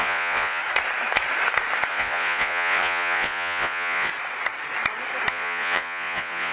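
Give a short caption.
Audience applauding: many hands clapping in a dense, irregular patter, with a few sharper individual claps standing out.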